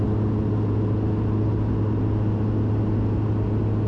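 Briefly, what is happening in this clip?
Engine drone heard from inside a vehicle while under way: a loud, steady low hum with overtones that does not change in pitch.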